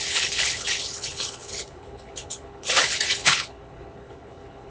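Plastic candy bag crinkling as gummy frogs are shaken out onto a metal tray, a rustle for the first couple of seconds and a second, louder one about three seconds in.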